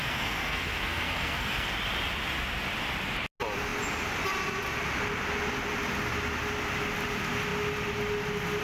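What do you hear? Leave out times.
Busy road traffic: heavy trucks, cars and motorcycles passing close by, a dense steady rumble of engines and tyres.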